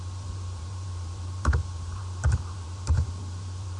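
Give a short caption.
Computer keyboard typing a short word.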